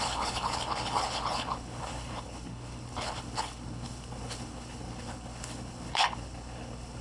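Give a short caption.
Wooden toothpick stirring two-part epoxy resin and hardener together on cardboard.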